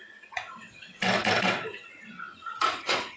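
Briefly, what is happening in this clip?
Sharp clicks as a gas stove's burner knob is worked.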